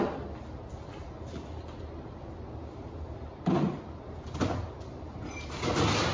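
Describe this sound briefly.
A door being opened and shut.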